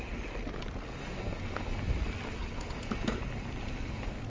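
Mountain bike rolling over a dirt trail: steady tyre and trail rumble with scattered clicks and rattles from the bike over bumps.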